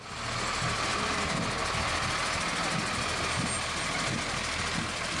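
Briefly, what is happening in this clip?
Engine of a fire-department rescue truck running at low speed as it rolls past at close range, a steady rumble.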